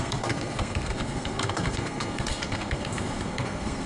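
Fingers typing on a computer keyboard: irregular, quick key clicks, several a second.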